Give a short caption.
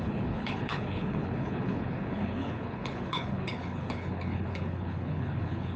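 Metal spoon clinking and scraping against a plate while eating: a scatter of light clicks.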